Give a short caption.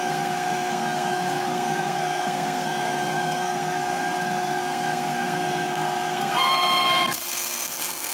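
MIG welding: the welder's steady buzzing hum under the crackle of the arc, cut into several segments that change abruptly.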